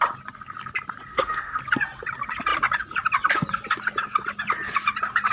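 A flock of broiler chickens calling, many short cheeping calls overlapping without pause.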